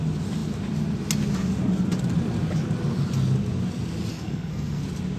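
Cabin sound of a LiAZ 5292.67 natural-gas city bus under way: a steady low engine drone with road noise. A couple of sharp rattles from the bus body come about a second and two seconds in.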